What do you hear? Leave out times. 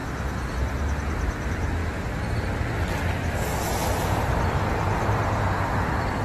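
Outdoor ambience: a steady low rumble under a faint hiss.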